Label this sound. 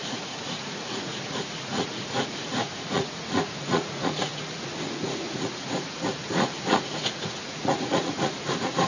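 pencil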